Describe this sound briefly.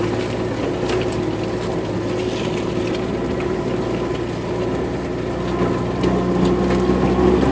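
Engine of an off-road vehicle running as it drives along a rutted dirt track.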